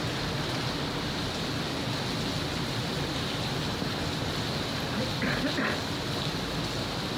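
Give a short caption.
Hurricane eyewall wind and heavy rain: a steady rush of wind-driven rain and wind through trees.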